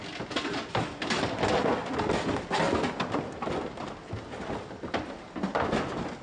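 Irregular knocking and clattering of wooden furniture props as a person scrambles and climbs over a pile of them.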